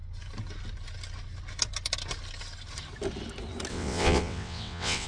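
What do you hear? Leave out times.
Small plastic water bottles clattering and knocking against each other as they are packed into the bin of a car fridge.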